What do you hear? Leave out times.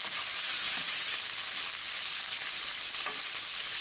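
Diced smoked tofu, peppers and frozen sweet corn sizzling steadily in a hot oiled non-stick frying pan, stirred with a wooden spoon.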